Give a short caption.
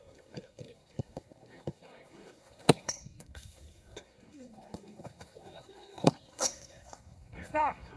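Footballs being kicked on a grass pitch.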